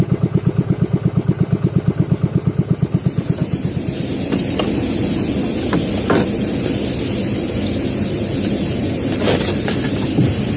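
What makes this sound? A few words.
boat engine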